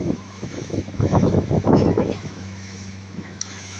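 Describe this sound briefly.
Motorboat running at speed: a steady low engine drone under wind buffeting the phone's microphone and water rushing past the hull.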